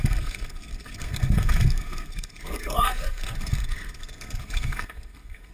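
Downhill mountain bike rattling and thudding at speed over rough dirt trail, with wind rumbling on the camera microphone. About three seconds in, a voice calls out briefly. The rumble drops off near the end.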